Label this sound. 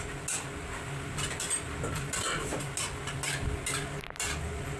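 ladle and pot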